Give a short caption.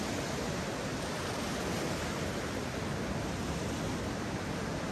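Sea waves breaking and washing up a beach.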